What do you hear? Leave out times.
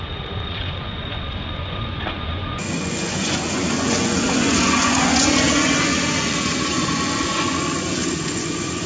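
Engine noise of a passing vehicle.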